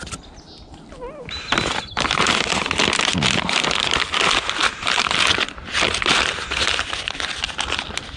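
Paper bag crinkling and crumpling as it is handled. It starts about one and a half seconds in and is loudest for the next few seconds before easing off.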